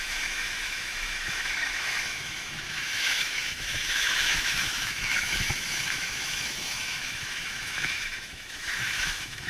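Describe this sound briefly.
Skis sliding and carving over packed snow.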